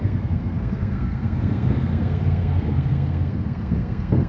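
Kawasaki Brute Force ATV's V-twin engine running steadily as the quad drives through mud, with a couple of thumps near the end.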